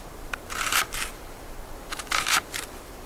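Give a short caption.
Large knife slicing through a raw onion and tapping down on a plastic cutting board, a crisp crunch with each cut, about a dozen slow, evenly spaced cuts.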